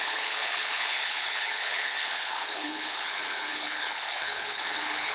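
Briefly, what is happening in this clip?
A JCUT-1530X CNC router's toothed saw-blade attachment running steadily, cutting a white board into strips as the gantry moves.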